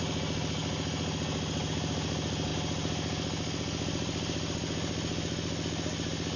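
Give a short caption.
Band sawmill running with a steady motor drone while its blade rips lengthwise through a log, a high hiss of sawing laid over the drone.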